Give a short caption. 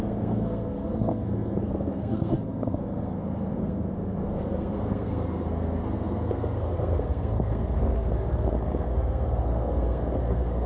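Inside a moving city bus.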